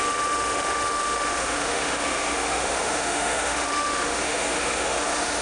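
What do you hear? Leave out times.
Handheld hair dryer blowing steadily: a continuous rush of air with a constant whine.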